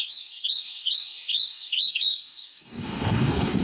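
Birdsong: a rapid run of short, high chirps, about three a second and layered at a few pitches, lasting nearly three seconds and then stopping, followed by faint steady background noise.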